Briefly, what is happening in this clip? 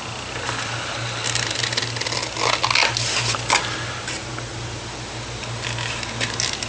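Scissors trimming the edges of a paper picture card: scattered short snips and paper rustling.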